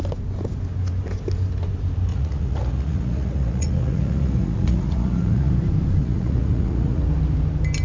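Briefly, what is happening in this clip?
A steady low rumble.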